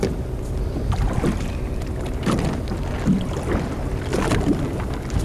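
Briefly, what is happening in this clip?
Motorboat engine running steadily close by, with water slapping and splashing against the hull.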